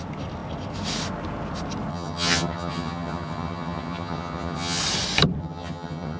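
Sliding rear side window of a 1989 Mitsubishi Pajero being worked by hand: a sharp latch click at the start, short swishes of the glass in its track, then a longer slide ending in a click about five seconds in, over a steady low hum.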